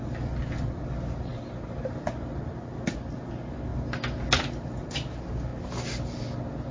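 Scattered light plastic clicks and taps, several bunched together in the middle, as the lid comes off a Tupperware chopper and a spatula scrapes and knocks inside its plastic bowl. A low steady hum lies underneath.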